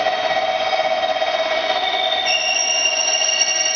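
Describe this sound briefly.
JR Kyushu 811-series electric train creeping into the platform with a steady high electrical whine.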